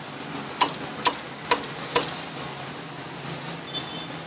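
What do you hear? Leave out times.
Meat cleaver chopping cooked meat on a thick round wooden chopping block.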